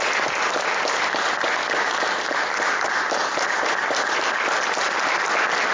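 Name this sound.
applause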